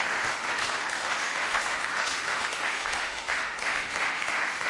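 Audience applauding, dense clapping that tails off near the end.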